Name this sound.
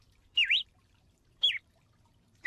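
cardinal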